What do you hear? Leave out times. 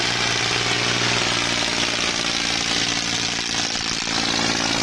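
Tractor diesel engine running on an 80% jatropha biodiesel, 20% fossil diesel blend, its pitch rising and falling as the engine speed changes.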